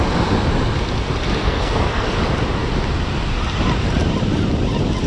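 Wind buffeting the microphone over the steady wash of surf on a sandy beach.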